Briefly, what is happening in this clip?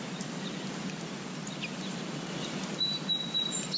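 Small songbirds chirping and calling on and off over a steady outdoor background hiss.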